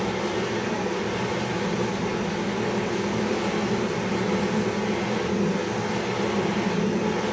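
Handheld butane gas torch burning steadily, its flame playing on the small metal pot of a traditional popcorn machine to heat it.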